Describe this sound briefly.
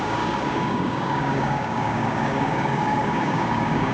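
Electric trolleybus drive whining as buses pull past, with steady high tones that drift slightly in pitch.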